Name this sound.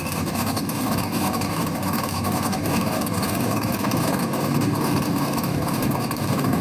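truck engine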